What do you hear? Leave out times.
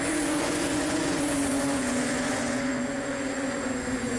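An FPV quadcopter's four Emax 2204 brushless motors spinning 6045 propellers, whining hard.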